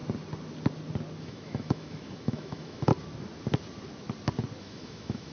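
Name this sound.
basketball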